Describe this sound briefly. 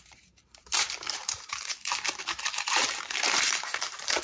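Crinkly foil wrapper of an Upper Deck Series 1 hockey card pack being torn open and crumpled. A few light rustles and ticks come first.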